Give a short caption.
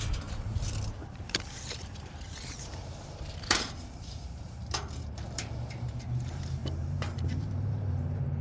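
A tape measure being handled and marks being made against a steel shipping container's corrugated wall: scattered clicks, taps and light metallic rattles over a steady low hum.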